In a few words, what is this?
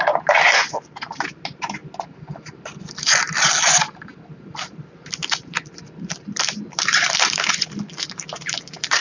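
plastic wrapper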